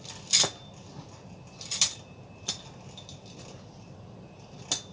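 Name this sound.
ring light stand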